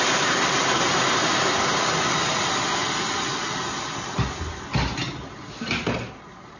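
Warm water poured from a stainless steel kettle into a pan of shredded covo greens: a steady splashing rush that fades out about three and a half seconds in. A few sharp knocks follow, about five seconds in and again near six and a half.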